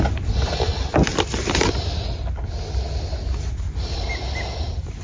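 Hands kneading bread dough for pizza on a floured wooden cutting board, with a few sharp knocks a little over a second in, then quieter pressing and folding.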